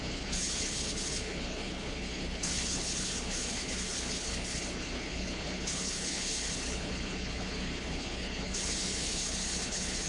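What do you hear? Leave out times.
Eastwood Concours low-consumption paint spray gun hissing in bursts as the trigger is pulled.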